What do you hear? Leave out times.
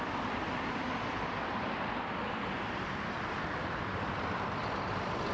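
Steady road traffic: cars and lorries passing close by, with engine and tyre noise.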